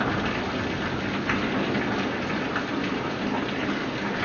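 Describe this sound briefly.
Heavy thunderstorm rain, steady and dense, with roof runoff pouring and splashing close by at the house's drain corner.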